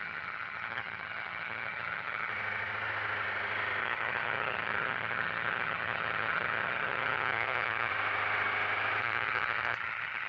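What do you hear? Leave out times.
Honda CBR600 inline-four motorcycle engine, fitted in a go-kart, idling steadily.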